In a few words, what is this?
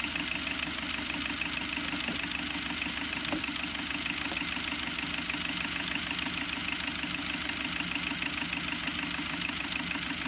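boat engine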